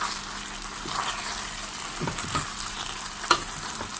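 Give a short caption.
Wooden spoon stirring fusilli pasta through a chicken and tomato sauce in a stainless steel pot, the pan sizzling quietly underneath.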